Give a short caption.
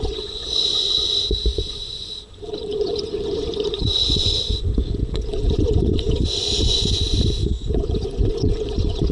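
Scuba diver breathing through a regulator underwater.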